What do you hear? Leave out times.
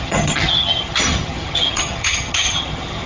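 Hand hammer striking freshly cast metal pump housings to break off the moulding sand.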